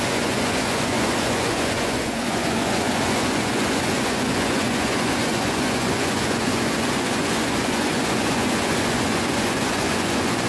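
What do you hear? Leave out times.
Water pouring over a small river weir into the pool below.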